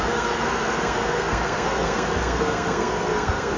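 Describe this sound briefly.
A BMW E90 sedan's engine running steadily, with a low rumble under an even hiss.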